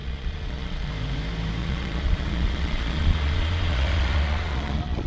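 Mitsubishi Outlander's engine running steadily as the crossover crawls over uneven snowy ground.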